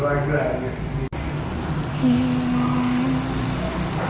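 A woman's voice: a few quiet words, then a single held humming note starting about two seconds in and lasting under two seconds.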